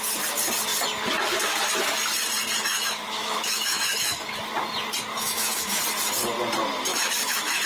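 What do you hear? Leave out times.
Kitchen knife being sharpened by rubbing its edge against another knife's blade: rapid, rhythmic metal-on-metal rasping strokes, with a few short pauses.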